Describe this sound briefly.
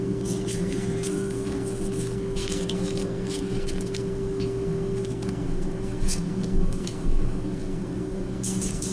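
Handling of Pokémon trading cards and the foil booster-pack wrapper: scattered clicks, card flicks and rustles.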